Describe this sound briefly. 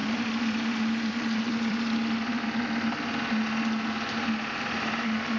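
Graupner 5000 model steam engine running steadily under load, driving a small pond pump: a steady hum with hiss over it, and water from the pump's hose gushing into a plastic bucket.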